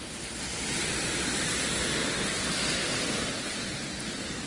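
Sea surf washing onto a sandy beach, a steady hiss that swells about a second in and eases near the end, with wind rumbling on the microphone.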